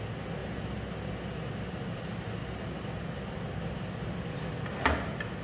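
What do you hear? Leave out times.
A steady low mechanical hum, with a handful of sharp clinks and knocks of a metal serving spoon against a cooking pot and serving plate.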